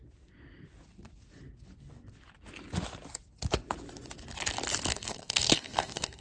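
Foil trading-card pack wrapper crinkling and being torn open by hand, starting about three seconds in and growing into a dense, crackly tearing near the end.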